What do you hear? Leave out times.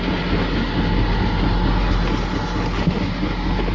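Steady low rumble of a running vehicle.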